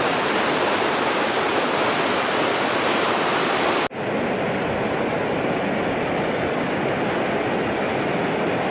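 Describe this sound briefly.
A small creek cascade trickling softly over rocks.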